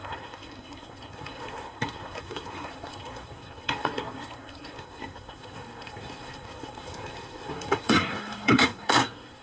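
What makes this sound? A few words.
stirring pan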